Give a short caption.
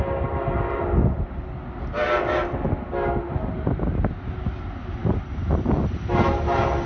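Amtrak P42DC diesel locomotive's five-chime K5LA horn sounding as the train approaches.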